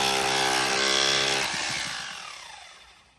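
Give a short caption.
A 1010 W Dalot rotary hammer in chisel mode, hammering a flat chisel into a concrete and stone block.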